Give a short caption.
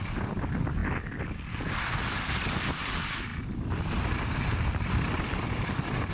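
Wind rushing over a moving camera's microphone as a skier runs fast down a groomed piste.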